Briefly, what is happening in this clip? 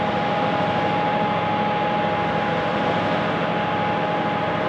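EMD 567 diesel locomotive engines running steadily as they work to restart a stalled train on a steep grade.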